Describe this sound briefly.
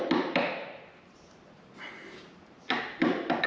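Hammer blows knocking bolts out of a spare six-cylinder Karrier K6 engine. Four sharp strikes come in quick succession.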